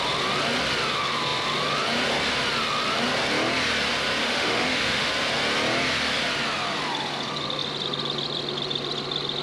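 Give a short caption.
Lexus SC400's 1UZ-FE V8 running on a newly fitted fuel pump.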